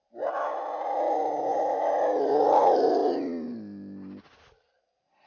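Cougar giving one long, loud yowl of about four seconds, its pitch dropping as it trails off. A faint breathy sound comes just before it and another near the end.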